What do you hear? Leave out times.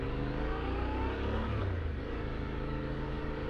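Yamaha Ténéré 700's parallel-twin engine pulling up through the revs under acceleration.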